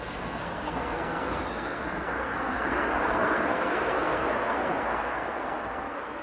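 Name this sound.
train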